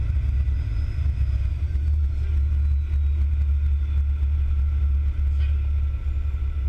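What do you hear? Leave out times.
Fire tanker truck's engine and road noise heard from aboard while it drives, a steady low rumble.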